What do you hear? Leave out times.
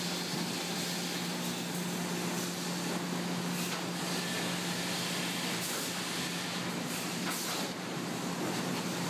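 Sawmill machinery running: a loud, steady din of motors and conveyors with a constant low hum, broken by frequent short clanks and knocks of steel and boards.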